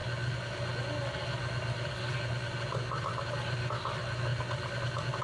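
Tilt-head electric stand mixer running steadily, its motor humming as the beater churns a thick, stiff batter in a steel bowl. Light clicks come in over the hum in the second half.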